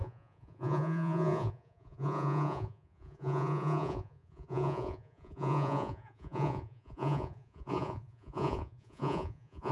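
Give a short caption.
Male lion's roaring bout.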